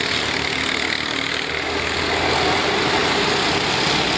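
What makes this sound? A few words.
kart engine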